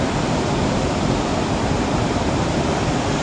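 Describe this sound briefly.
Bharachukki Falls, a wide waterfall on the Kaveri river in heavy flow, rushing loudly with a steady, even noise that is heaviest in the low range.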